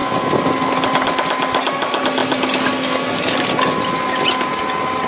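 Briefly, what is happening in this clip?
Stick (shielded metal arc) welding: the electrode's arc crackles steadily as a steel pipe is welded to a round steel flange plate.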